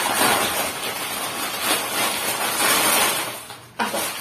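Plastic carrier bag rustling as hands rummage inside it for a snack packet, with a short lull about three and a half seconds in.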